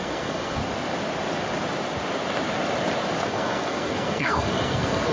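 A steady rushing outdoor noise, with a short falling squeak about three quarters of the way through.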